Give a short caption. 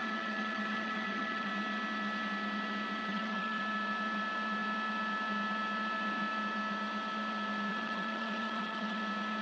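Steady helicopter cabin noise heard through the onboard microphone.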